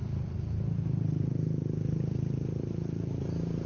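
Steady low rumble of a running motor engine, rising slightly about a second in.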